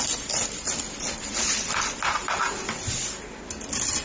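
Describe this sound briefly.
A knife cutting through crisp, syrup-soaked kadayıf in a glass dish: runs of quick crunchy crackles as the blade goes through the baked shredded pastry, several separate cuts one after another.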